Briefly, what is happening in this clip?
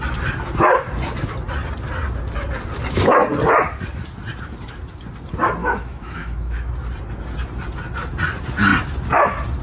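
Dogs barking in play.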